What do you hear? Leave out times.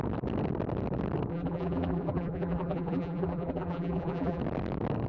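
Steady rush of wind and road noise on the microphone of a camera mounted on a racing bicycle moving at speed in a pack.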